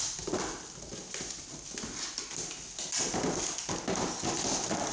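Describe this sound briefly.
Small cardboard box being dragged, shoved and knocked about on a hardwood floor by a puppy: irregular scraping and knocking, mixed with the clatter of its claws on the boards.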